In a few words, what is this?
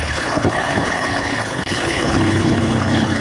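motorcycle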